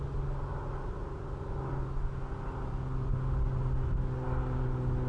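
Brushless electric motor and propeller of an Arrows Husky RC plane on 6S LiPo running steadily on the landing approach: a steady hum of a few tones that shifts slightly in pitch about one and a half seconds in, over wind rumble on the microphone.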